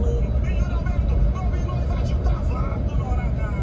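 Steady low rumble of tyres and engine heard inside a car cruising on a highway, with a voice, likely from the car radio's football broadcast, talking in the background.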